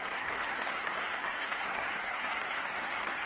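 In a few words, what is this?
audience applause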